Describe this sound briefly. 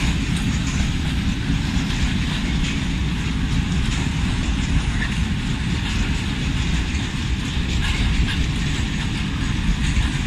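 A train rolling past at steady speed: a continuous rumble of wheels on the rails, with irregular clicks as the wheels pass over rail joints.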